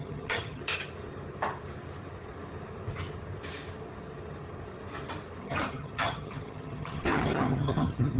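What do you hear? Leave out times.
Kitchen clatter.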